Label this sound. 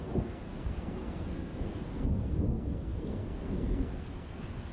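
thunderstorm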